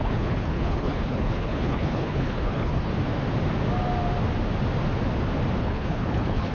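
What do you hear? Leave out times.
Trümmelbach Falls' glacial meltwater waterfall rushing through its rock gorge: a steady, loud, unbroken rush of water, deepest in the low end.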